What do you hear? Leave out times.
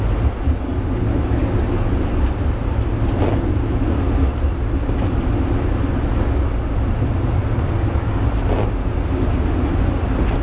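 Penang Hill funicular railway car climbing, heard from the driver's cab: a steady low running rumble with a few faint clicks.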